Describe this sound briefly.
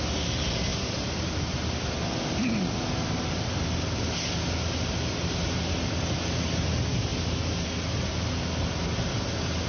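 Bus running at speed on a wet road, heard from inside the driver's cab: a steady low engine drone under a constant hiss of tyres on wet tarmac, with a few faint clicks.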